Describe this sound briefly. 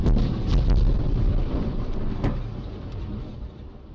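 Road noise inside a car on a highway as a heavy truck crashes just ahead: a series of sharp bangs and crashes.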